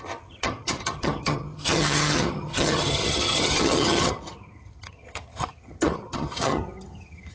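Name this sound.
impact driver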